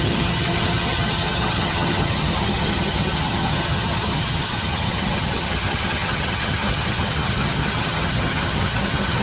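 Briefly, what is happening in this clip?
Hilti core drill running steadily while boring through the concrete and block wall, a constant rushing noise over a low motor hum.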